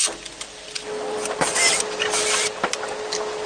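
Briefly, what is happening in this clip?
Carpentry work on a wooden railing.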